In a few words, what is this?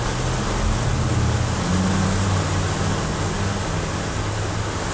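rain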